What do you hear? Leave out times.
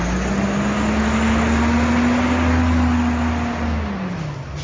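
Autocar refuse truck with a New Way Sidewinder automated side-loader arm working.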